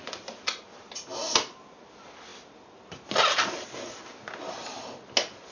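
Rustling, shifting sounds of a person moving on an ITOKI vertebra03 office chair, with two longer rustles and a single sharp click about five seconds in.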